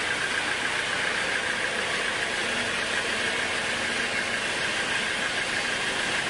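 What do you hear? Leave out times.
Band sawmill running with its blade in a teak slab: a steady machine drone with a high, even whine from the blade.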